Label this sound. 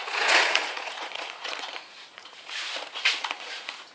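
cat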